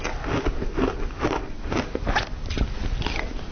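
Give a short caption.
Shaved ice being bitten and chewed by the spoonful: a continuous run of quick crackling crunches.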